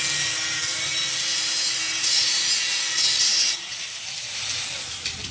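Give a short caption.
Handheld electric angle grinder cutting into a steel flat bar.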